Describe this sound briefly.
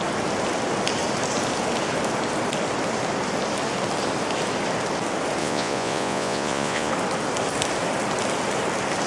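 Steady rain falling on and through the broken roof of a large derelict industrial hall, with scattered single drops ticking close by.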